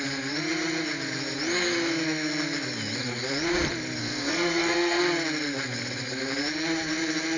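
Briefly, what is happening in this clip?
Quadcopter motors and propellers heard from the craft's own camera, with its props not yet balanced.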